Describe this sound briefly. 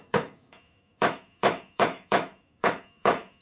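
Claw hammer driving a metal spike into a painted panel.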